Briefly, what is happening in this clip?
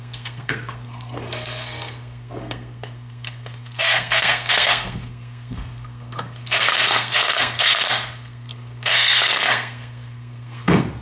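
Cordless drill-driver running screws into wood in short bursts.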